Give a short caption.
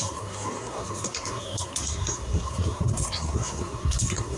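A man eating: metal spoon and fork clicking and scraping on a plate of rice, with chewing close to the microphone.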